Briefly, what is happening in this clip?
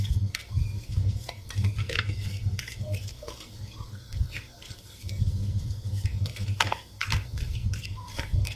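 A deck of round tarot cards being shuffled by hand, with irregular quick card flicks and snaps over a low rumble that comes and goes.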